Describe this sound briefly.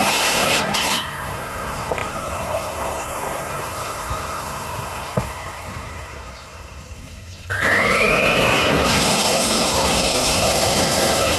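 Power saw cutting wood.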